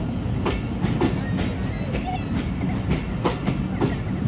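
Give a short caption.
Passenger train coaches rolling past at close range: a continuous low rumble with a dense, irregular clatter of wheels over the rail joints.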